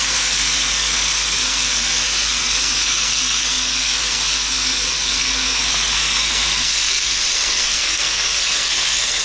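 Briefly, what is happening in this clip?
N-gauge model train, a steam locomotive hauling covered goods wagons, running on the layout: a steady whirring hiss of the motor and wheels on the rails over a low hum.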